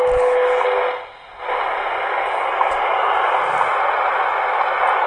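XHDATA D-220 pocket shortwave radio's speaker playing the WWV time-signal station on 10 MHz through static: a steady tone that stops about half a second in, a brief dropout, then steady hiss.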